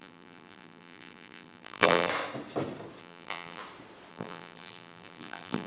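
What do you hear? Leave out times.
Wooden strips and an end-grain board being handled on a workbench: scattered knocks and rubbing of wood on wood.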